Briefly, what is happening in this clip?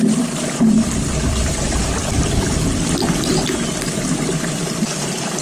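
Small stacked-stone garden fountain trickling steadily, with a few short bird chirps.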